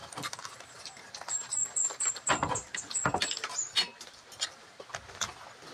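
Close-up eating sounds of fried caramelized bananas: chewing, lip smacks and fork clicks, with two louder knocks in the middle. A quick run of about eight short high chirps sounds in the first half.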